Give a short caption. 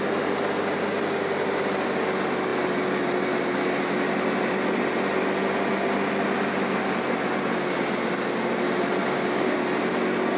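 Truck engine running under way, heard from inside the cab along with road and cab noise.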